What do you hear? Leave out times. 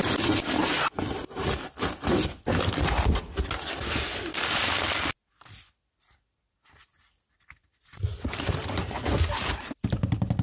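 Camera packaging being opened and handled: wrapping tearing and crinkling, with knocks on the cardboard box, in three spells separated by short pauses.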